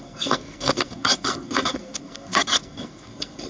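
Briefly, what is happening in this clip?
Chef's knife cutting through cherry tomatoes, the blade knocking down on the cutting board in irregular sharp taps, some much louder than others.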